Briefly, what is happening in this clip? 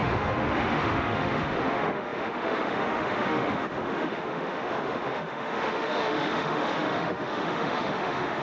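Jet airliner passing close on its landing approach.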